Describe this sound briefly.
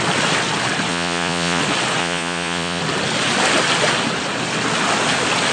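Sea water washing.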